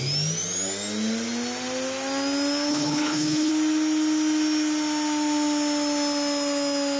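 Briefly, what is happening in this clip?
Brushed washing-machine motor spinning up on a speed controller: a low hum.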